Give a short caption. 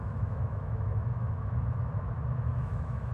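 Wind buffeting a phone's microphone outdoors: a steady, fluttering low rumble with a faint hum above it.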